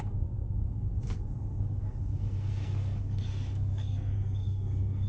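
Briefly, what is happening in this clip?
Steady low hum of a Chrysler sedan's engine and tyres heard from inside the cabin as the car creeps forward and slows, with a few faint scattered clicks.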